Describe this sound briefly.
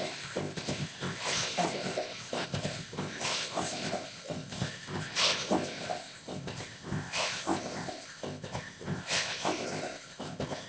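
AP-8BT-VI rotary premade-pouch filling and sealing machine running: a steady mechanical clatter.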